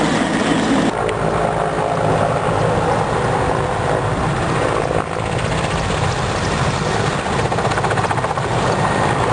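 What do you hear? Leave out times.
Helicopter running nearby, a steady rotor chop over continuous engine noise.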